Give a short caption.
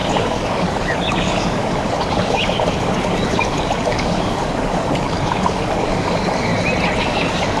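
River water flowing steadily, a continuous even rush with no break.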